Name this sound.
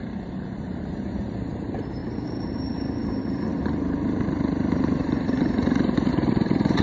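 minibike engine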